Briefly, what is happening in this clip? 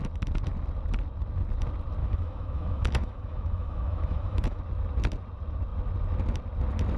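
Wind buffeting the microphone and rough road noise from a racing bicycle at speed, a steady heavy rumble, with scattered sharp clicks and rattles throughout.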